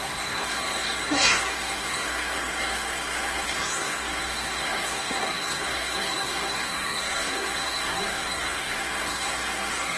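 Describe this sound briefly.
Steady electrical buzz: mains hum with many overtones in the audio feed, loud enough to bury a faint voice underneath.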